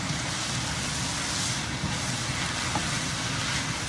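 Yellow noodles frying in a hot pan while being tossed with wooden spatulas: a steady sizzling hiss.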